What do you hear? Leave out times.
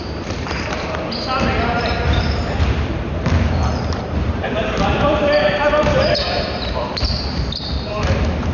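Basketball game play in a large echoing sports hall: the ball bouncing on a hardwood court, short shoe squeaks, and players' voices calling out.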